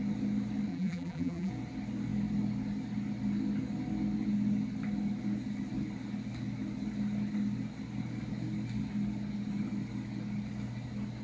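A steady low hum with a faint hiss over it, holding level throughout.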